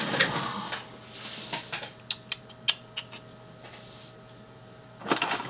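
Rustling and handling noises with a run of sharp clicks partway through, from someone moving about close to the microphone.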